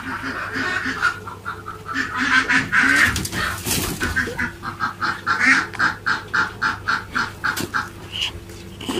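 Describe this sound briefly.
Animal calls in quick runs of short, squeaky notes, repeating on and off.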